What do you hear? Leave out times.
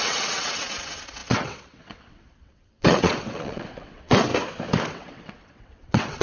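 A 40-shot, 500-gram consumer fireworks cake firing: launch thumps and bursts in rapid clusters all through.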